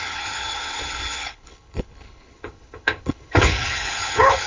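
Cordless drill-driver backing out the screws that hold a front-loading washer's front panel: a steady motor whine for about a second and a half, a pause with a couple of light clicks, then a second run with a loud, brief squeak in the middle of it.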